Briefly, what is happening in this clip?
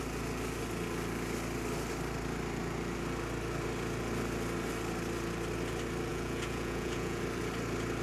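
Craftsman 4-in-1 chipper/shredder yard vacuum's small gasoline engine running steadily as the machine is pushed over the lawn and into a layer of fallen leaves.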